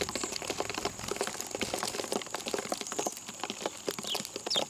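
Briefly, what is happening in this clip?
Birds pecking at scattered feed, a dense irregular run of quick small taps, with now and then a brief high chirp over a faint steady high tone.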